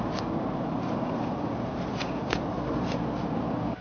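Hands rustling through purslane plants and scraping at the soil while picking the greens, a steady close rustle with a few sharp clicks.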